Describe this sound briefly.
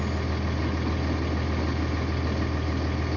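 The Cummins ISC six-cylinder diesel engine of a 1999 NovaBus RTS transit bus, heard from inside the bus, running with a steady, even drone.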